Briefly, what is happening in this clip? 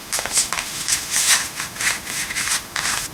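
Origami paper being folded and creased by hand: irregular crisp rustles and crinkles.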